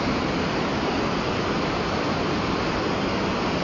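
Water pouring over a low-head dam and churning in the river below it: a steady, even rush.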